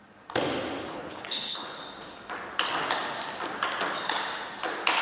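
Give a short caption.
Table tennis rally.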